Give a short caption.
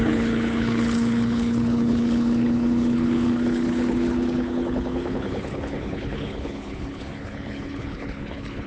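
Amphibious tour boat's engine running as it passes.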